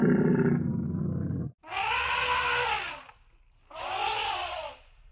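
Animal calls: a long, loud, low call that cuts off abruptly about one and a half seconds in, then two shorter calls about two seconds apart that rise and fall in pitch.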